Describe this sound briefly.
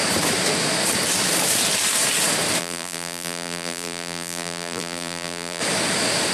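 A steady high insect drone runs under a series of sharp knocks.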